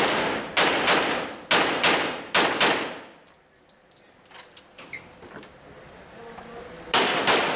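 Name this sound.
pistol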